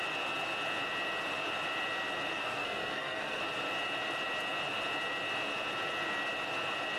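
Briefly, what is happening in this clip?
Dassault Mirage III's ATAR 09C turbojet running steadily at ground idle: a constant rushing jet noise with a high whine of several steady tones.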